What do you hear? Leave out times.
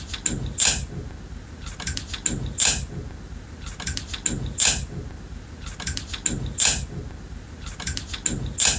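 Balisong (butterfly knife) flipped through the Y2K rollover again and again.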